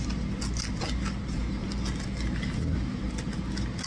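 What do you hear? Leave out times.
A plastic yogurt cup and its lid being handled and opened: scattered small clicks and crinkles.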